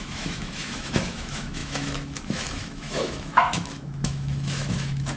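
Irregular light clicks and knocks of hand tools being worked against the front of a bare LQ4 V8 engine block at its timing chain, with a brief high whine about three seconds in.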